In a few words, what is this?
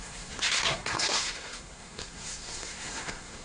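paper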